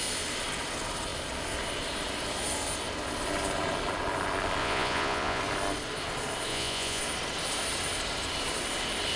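Goodyear airship Wingfoot Three, a Zeppelin NT semi-rigid airship, flying low with its propeller engines droning steadily; the sound swells from about three and a half to six seconds in.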